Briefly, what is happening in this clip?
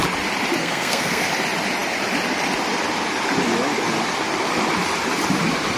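Steady rushing background noise.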